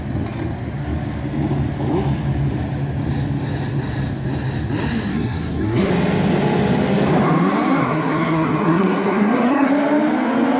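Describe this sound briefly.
A pack of Legends race cars, with four-cylinder motorcycle engines, running at low revs.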